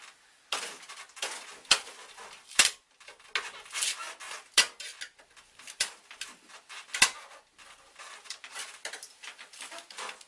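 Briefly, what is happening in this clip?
Hand tools working sheet metal.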